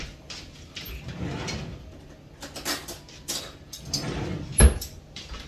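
Spoon and fork clinking and scraping against dishes: a scatter of light clicks with one sharper knock about four and a half seconds in.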